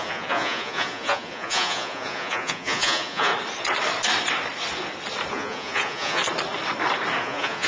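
Blitz chess play: plastic chess pieces clicked and knocked down on a roll-up vinyl board at an irregular quick pace, the sharpest knocks about three and four seconds in, over a steady murmur of a crowded room.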